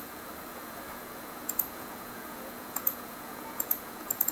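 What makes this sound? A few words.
computer mouse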